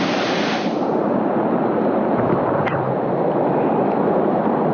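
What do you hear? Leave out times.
Loud, steady rush of a rain-swollen, muddy river running in flash flood down rapids.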